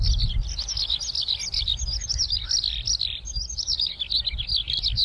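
Dense chorus of many small birds chirping, the calls overlapping without a break, over a steady low rumble.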